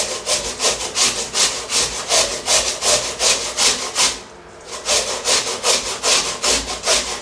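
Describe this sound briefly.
Potatoes grated by hand on a flat metal grater over a steel bowl.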